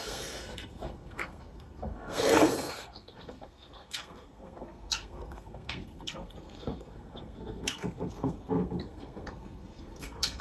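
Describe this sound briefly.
Close-miked eating by hand: chewing and mouth smacks heard as scattered sharp clicks.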